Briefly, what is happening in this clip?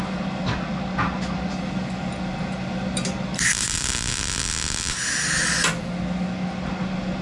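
Welder laying short tack welds on 3/16-inch steel.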